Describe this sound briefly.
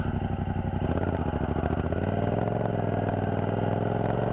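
Yamaha FZ-07's 689 cc parallel-twin engine running through an aftermarket carbon-sleeved exhaust while riding, its pitch rising and falling with throttle and gear changes.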